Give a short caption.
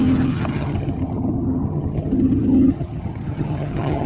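Dirt bike engine heard from the rider's helmet, revving up and dropping back over and over as the throttle is worked and gears change through mud. A few sharp knocks are mixed in.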